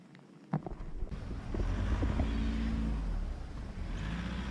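A motor vehicle going by on a wet street: low engine rumble with tyre hiss, setting in suddenly with a knock just under a second in.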